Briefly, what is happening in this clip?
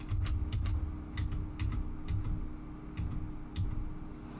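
Computer keys tapped irregularly, about fifteen light clicks with soft thuds in uneven clusters, as on-screen images are flipped through.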